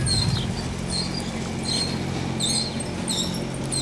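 Small birds chirping in short, high calls, some sliding down in pitch, repeating irregularly, over a low steady hum.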